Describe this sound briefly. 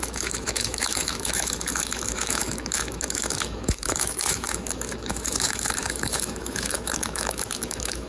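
Trading card pack wrapper crinkling and tearing as it is opened and the cards are pulled out. The crackling comes in bursts.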